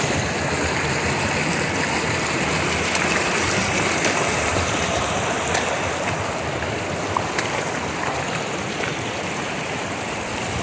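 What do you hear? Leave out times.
Steady rush of flowing water from the mountain stream and waterfalls.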